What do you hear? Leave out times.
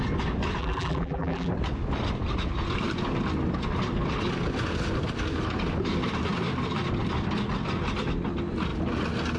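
Metal clanking and rattling continuously, dense knocks over a steady low mechanical drone, loud throughout.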